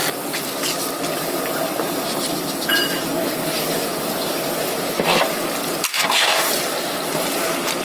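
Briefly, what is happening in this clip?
Ladle stirring a large batch of fried vegetables into a spiced tomato gravy in a cooking pot: a steady sizzle, broken by irregular scraping strokes against the pot.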